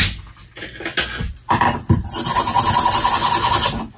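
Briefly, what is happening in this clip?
Quick back-and-forth strokes of an old four-way (four-in-hand) hand rasp scraping wood on an axe handle and wedge.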